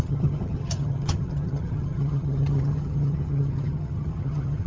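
Steady low hum and rumble of a parked Airbus A330-200's cabin air system, with two sharp clicks about a second in.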